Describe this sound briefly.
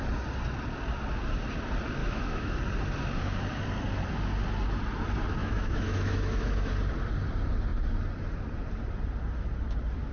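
Road traffic: cars passing in a steady rumble, with a couple of vehicles swelling louder and fading as they go by.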